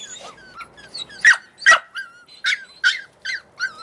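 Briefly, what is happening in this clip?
Australian Cattle Dog puppies barking in play: many short, high yaps in quick clusters, with thin whines between some of them.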